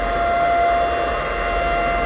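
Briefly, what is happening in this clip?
Yaesu FTdx10 shortwave receiver audio in AM mode: a steady whistling tone signal over band hiss.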